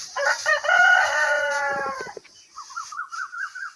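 A rooster crowing once: a few short notes, then a long drawn-out call of about two seconds. It is followed by a quick run of short, rising-and-falling chirping calls.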